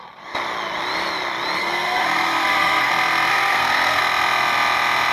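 Electric jigsaw running and cutting a thin sheet-metal plate, its pitch wavering briefly before settling to a steady sound. It starts suddenly about half a second in, after a quieter sound, and stops abruptly near the end.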